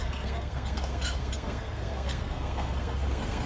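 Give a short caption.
Narrow-gauge diesel locomotive of the Matheran toy train passing close by, its engine giving a steady deep rumble.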